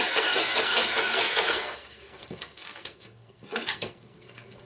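Sharp XE-A107 cash register's built-in printer feeding paper: a steady mechanical buzz of the paper-feed motor that stops about two seconds in. A few faint clicks and rustles of the paper being handled follow.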